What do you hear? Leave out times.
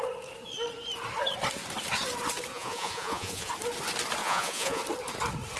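Hog dogs barking repeatedly in short, overlapping barks, the sound of dogs holding a wild hog at bay.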